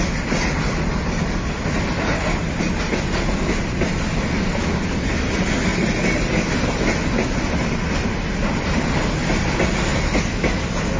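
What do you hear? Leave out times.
Container freight train rolling past: a steady rumble of steel wheels on the rails, with the clickety-clack of wheels crossing rail joints.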